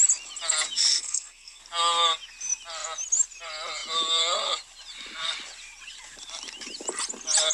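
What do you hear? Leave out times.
A prey animal bleating in distress over and over, each call wavering in pitch, as African wild dogs feed on it.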